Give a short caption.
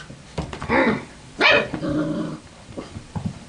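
Black standard goldendoodle puppies barking: two short puppy barks.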